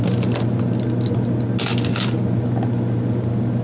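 Small metal charms and beads clinking as a hand rummages through a compartment tray, in two short bursts, about half a second in and a louder one about two seconds in.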